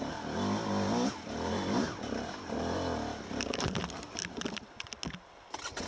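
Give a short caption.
Dirt bike engine revving up and down under load on a steep, rocky trail, the pitch repeatedly rising and falling with throttle.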